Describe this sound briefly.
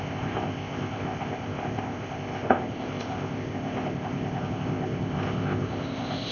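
Drill press running steadily with its motor hum while the bit bores a through-hole into a wooden fishing plug.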